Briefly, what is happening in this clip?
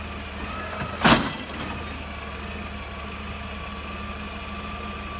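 A heavy truck's engine running steadily.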